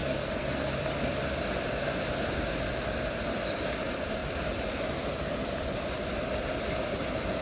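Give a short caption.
Steady rushing of a fast-flowing river.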